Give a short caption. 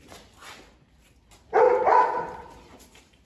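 Presa Canario giving clusters of short, high, yelping barks while jumping for a raw chicken frame held up out of reach.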